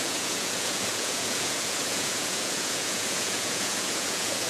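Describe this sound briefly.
Waterfall cascading over mossy rock ledges: a steady, even rush of falling water that does not change.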